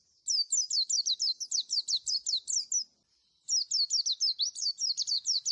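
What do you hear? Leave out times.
Yellow-breasted (dakun) white-eye singing a run of rapid, high-pitched warbling phrases.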